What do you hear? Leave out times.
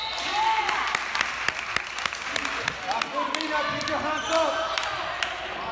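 Basketballs bouncing on a hardwood gym floor, with sneaker squeaks and voices echoing around a large gym.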